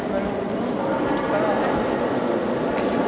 Église des Jacobins, Place des Jacobins, Toulouse, France - Fiddle player & inside église des Jacobins
I first walked past a man playing the fiddle in the street, then entered the hall of the church. This was recorded on the European Heritage day, so entrance to all museums was free.
Recorded with zoom H1, hi-pass filter used in Audacity to reduce wind noise.